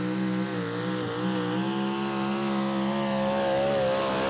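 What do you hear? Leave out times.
A modified pulling truck's engine at full throttle under the load of the sled.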